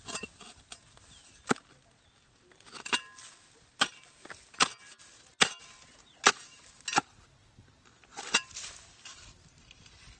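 A series of about nine sharp chopping knocks, irregularly spaced, some with a brief ringing tail.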